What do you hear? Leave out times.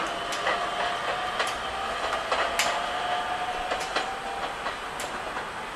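Nishitetsu Amagi Line electric train pulling away round a sharp curve.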